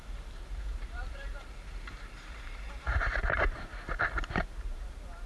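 Low, steady rumble of wind and trail noise on a mountain-bike-mounted camera riding a forest dirt trail. About three seconds in comes a louder, rough burst of clatter lasting just over a second.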